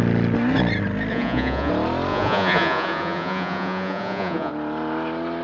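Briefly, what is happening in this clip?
C8 Corvette Stingray's 6.2-litre V8 through a stainless-steel center-exit exhaust, launching hard from a standstill.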